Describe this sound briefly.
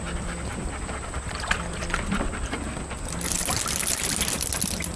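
Dog lapping water from a plastic tub: a few single wet laps.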